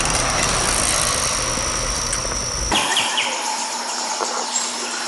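Insects singing steadily on one high note over a low rumble; both stop abruptly about three seconds in, leaving a quieter outdoor background.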